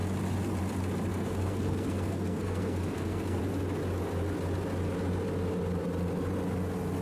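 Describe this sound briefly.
Kubota DC70 Pro combine harvester with a 75-horsepower engine, running steadily under load as it harvests rice on tracks through soft mud. It makes a loud, continuous drone.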